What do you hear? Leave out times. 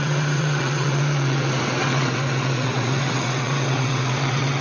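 Turbocharged diesel engine of a red International Harvester Farmall tractor running flat out under load as it drags a weight-transfer pulling sled. The steady engine note sinks slowly in pitch as the engine lugs down under the sled's growing drag.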